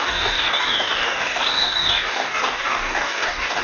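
Live theatre audience applauding at the end of a recited poem. Two high, drawn-out tones sound over the clapping in the first half.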